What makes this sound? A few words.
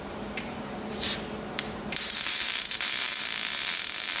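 arc welder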